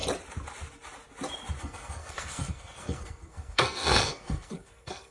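A man making irregular short breathy grunts and gasps, about two or three a second, with a louder burst about three and a half seconds in.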